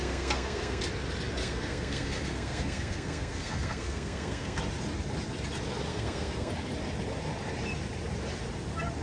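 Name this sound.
diesel locomotive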